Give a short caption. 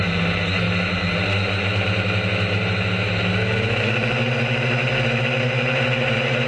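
Drone's electric motors and propellers whirring steadily, heard loud and close from the camera mounted on the drone.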